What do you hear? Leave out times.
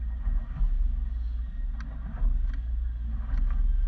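Small center-console boat on open water: a steady low rumble of its engine and wind, with scattered short sharp knocks.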